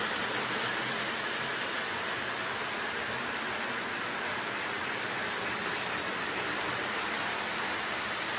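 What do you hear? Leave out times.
Model trains running on the layout's three-rail track: a steady rolling whir that holds an even level throughout, with no pauses or distinct clicks.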